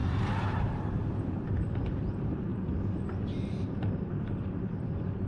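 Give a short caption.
Vehicle driving on an open road: steady engine and road rumble.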